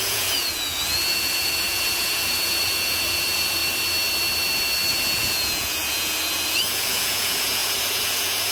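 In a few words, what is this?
cordless drill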